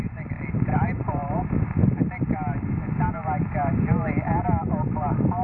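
A weak voice from a distant amateur radio station in single-sideband, heard through the transceiver's speaker: muffled, cut off above the speech range and mixed with steady band static and hiss, so the words are hard to make out.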